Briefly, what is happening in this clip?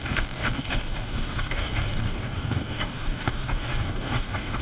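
Spinning fishing reel being cranked and the rod swung out in a cast, with scattered light ticks over a steady low rumble.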